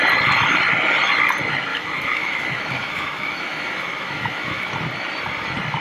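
Electric hand mixer running steadily, its beaters churning peanut butter and eggs into a thick batter; the motor's whine drops a little in loudness about one and a half seconds in.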